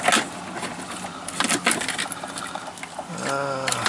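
Plastic wiring-harness connectors and wires being handled and plugged in behind a car's lower dash panel: sharp clicks and light rattling, with two loud clicks about a second and a half apart. A brief low hum of a man's voice near the end.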